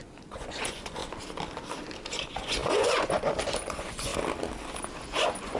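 Zipper of a small fabric tech-organizer pouch being worked open in short, uneven strokes, with handling rustle of the fabric; the loudest pull is about halfway through.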